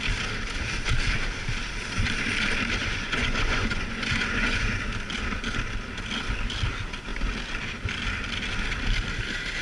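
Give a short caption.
A snow windsurfing board (windski) hissing and scraping over crusty snow while under sail, with wind buffeting the microphone and a few bumps over the snow surface.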